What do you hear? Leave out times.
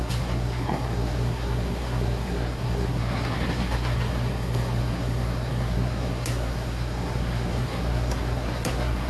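Light metallic clicks and taps of a VW bus carburetor's small parts and linkage being handled and fitted by hand, about ten scattered through, over a steady low hum.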